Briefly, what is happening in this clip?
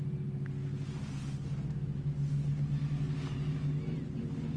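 Diesel engines of a small ride-on tandem road roller and a backhoe loader running steadily at road works, heard through window glass.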